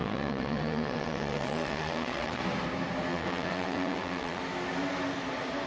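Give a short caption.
Light pro stock pulling tractors' turbocharged diesel engines at full throttle, dragging the weight-transfer sled. There are two runs.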